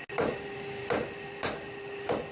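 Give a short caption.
Hand hammer striking red-hot steel on a steel anvil, forging an old file into a sickle blade.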